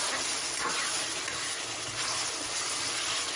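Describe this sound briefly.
Onion-tomato masala with zucchini pieces sizzling in a stainless-steel kadai while a steel ladle stirs and scrapes through it.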